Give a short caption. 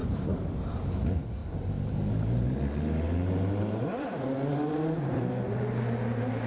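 Motorcycle engine accelerating hard as the bike pulls away, its revs climbing and dropping again with each gear change.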